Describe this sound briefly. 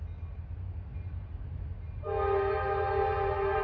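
Diesel freight locomotive's air horn sounding a chord of several tones as it approaches a grade crossing.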